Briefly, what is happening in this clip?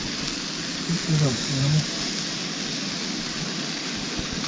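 Steak sizzling steadily on a camp stove griddle.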